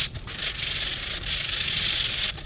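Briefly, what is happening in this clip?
Gloved hands rubbing conditioning cream into a sheet of dyed vegetable-tanned leather.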